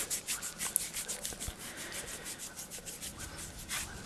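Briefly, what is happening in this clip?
Hands rubbing and scratching bare skin close to a microphone.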